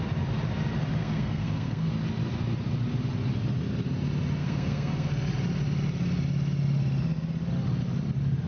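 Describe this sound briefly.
A steady stream of motorcycles and motor trikes riding past one after another, their engines running continuously as the column files by.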